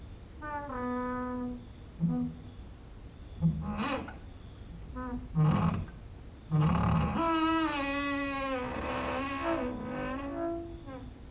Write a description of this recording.
cricket outside, exercising creaking with wooden doors inside